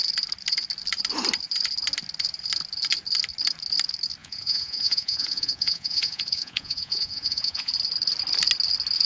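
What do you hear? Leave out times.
Insects trilling in a steady, high-pitched chorus, with scattered sharp clicks and rattles over it.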